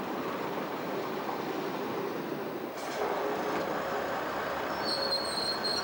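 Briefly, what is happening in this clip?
Diesel multiple unit running on the rails with a dense steady rumble.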